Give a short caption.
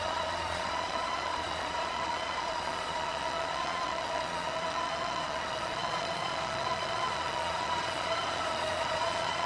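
2006 Honda Gold Wing's 1.8-litre flat-six engine started on the electric starter, catching at once.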